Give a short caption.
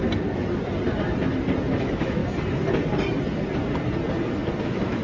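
Steady din of a busy restaurant, with a murmur of crowd chatter and a few light clicks of a fork against a plate.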